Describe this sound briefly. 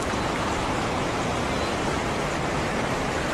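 River water flowing steadily, with a few faint clicks.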